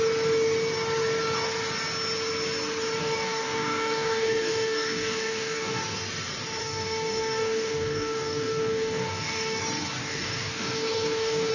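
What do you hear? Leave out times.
Factory machinery of a tyre-tread vulcanizing press line running: a steady electric-motor whine over a hiss, breaking off for a moment several times.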